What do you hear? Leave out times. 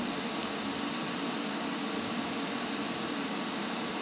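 Lincoln Square Wave TIG welder arc welding steel tubing to a T4 flange: a steady hiss and hum.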